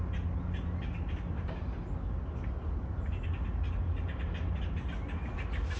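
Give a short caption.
Outdoor background: a steady low rumble.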